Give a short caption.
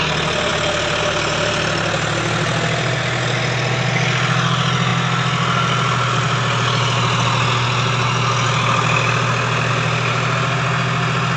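John Deere 5310 tractor's three-cylinder diesel engine running steadily under load while it drives a Green System rotavator tilling the soil.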